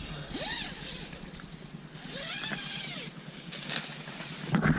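A motor vehicle running, its pitch rising and falling twice. Knocks and louder sounds near the end.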